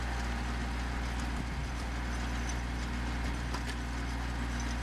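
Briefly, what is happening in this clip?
Kubota compact diesel tractor running steadily under load while it drives a red PTO-driven rotary row tiller-ridger through soil: a steady engine hum with a rushing noise over it.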